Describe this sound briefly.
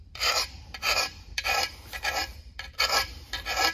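Hand file rasping along the edge of a thin aluminium aircraft part, deburring and gently rounding its corners so nicks and sharp points don't become stress risers.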